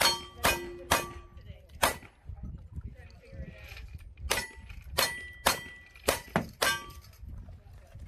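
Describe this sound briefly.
Revolver shots at steel targets, each crack followed at once by the ring of a struck steel plate.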